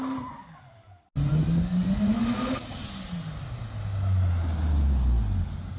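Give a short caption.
Toyota Mark II's turbocharged 1JZ-GTE straight-six revving up and dropping again and again through a drift.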